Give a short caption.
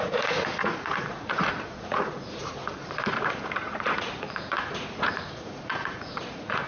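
Plastic air filter housing cover being pressed and worked into place over a new air filter: a string of irregular plastic clicks and knocks with gloved-hand rubbing.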